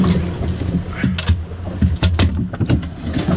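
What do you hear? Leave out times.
Scattered knocks, clunks and rattles of gear being handled and stowed in a sailboat's cabin, over a steady low hum.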